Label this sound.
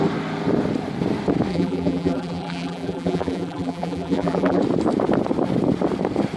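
car engine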